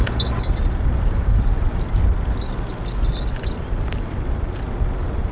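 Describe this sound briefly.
Steady low rumble of wind buffeting the microphone.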